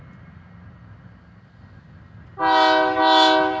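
The lead locomotive's air horn, on ex-Southern Pacific GE C44AC UP 6412 heading a Union Pacific freight, sounds one loud, steady chord of several tones. It starts suddenly near the end, over a faint low rumble from the approaching diesel locomotives.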